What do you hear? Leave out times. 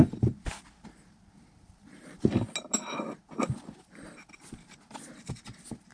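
Light metallic clicks, taps and scraping as a steel drill press spindle is handled and a collar is slid along it on a workbench.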